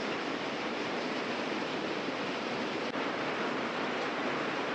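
Heavy rain falling, a loud, steady, even hiss.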